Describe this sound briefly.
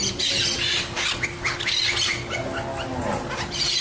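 Young rose-ringed parakeets begging for food with harsh, rasping calls repeated in rapid runs as an adult feeds them beak to beak.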